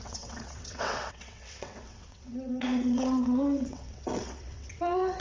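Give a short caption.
Wooden spatula stirring chicken pieces in a simmering soy-and-oyster-sauce braise in a pan, soft wet clicks and scrapes.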